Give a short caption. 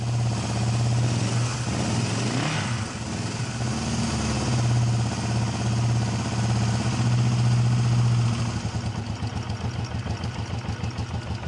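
1974 Honda CL450 Scrambler's parallel-twin engine running on its first start in 30 years.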